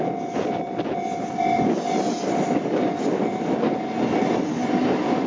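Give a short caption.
Kintetsu Minami Osaka Line commuter train passing over a level crossing, its wheels clattering over the rail joints.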